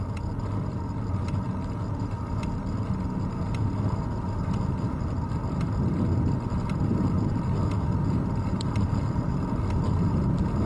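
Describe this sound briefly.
Wind buffeting the microphone of a handlebar-mounted GoPro Hero 2 on a moving bicycle, mixed with tyre rumble on asphalt.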